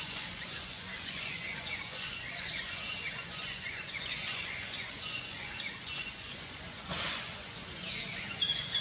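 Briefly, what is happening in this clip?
Forest ambience: a bird's short, repeated chirps over a steady high-pitched hiss, with two brief clicks.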